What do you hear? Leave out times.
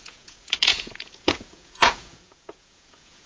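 Sparse sharp clicks and short scraping taps from a Victorinox CyberTool 34 multitool being handled, its tool tip worked against a small part.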